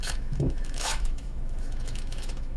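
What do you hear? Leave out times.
Foil wrapper of a 2024 Bowman Chrome baseball card pack being torn open and crinkled.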